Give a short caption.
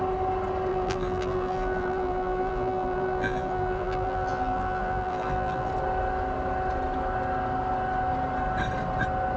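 Steady drone of shipboard machinery on the forecastle: a low rumble under several held tones, with a few light metallic clicks.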